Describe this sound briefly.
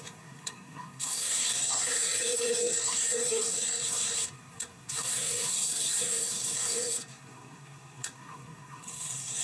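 Wood lathe running with a steady hum while a turning tool cuts a tenon into the base of a spinning California pepper wood blank.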